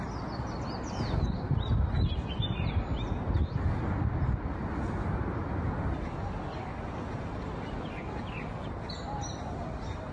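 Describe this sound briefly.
Small birds chirping now and then over a steady outdoor background hiss.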